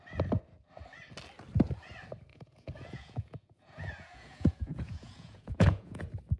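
Irregular thumps and knocks, about a dozen sharp hits, from a handheld phone camera being moved and bumped while a toy is handled, with faint short chirping tones in between.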